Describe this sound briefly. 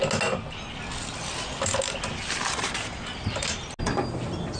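Scattered clicks and knocks of hand tools and bolts being worked on a steel bumper guard.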